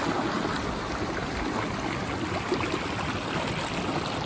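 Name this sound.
stream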